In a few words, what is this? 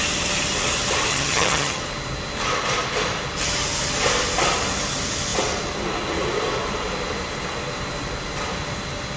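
power screwdriver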